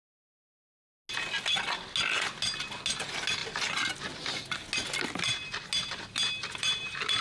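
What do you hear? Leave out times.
Many sharp metallic clinks and taps in quick irregular succession, some with a brief ringing tone.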